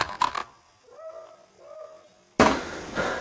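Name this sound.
airsoft gun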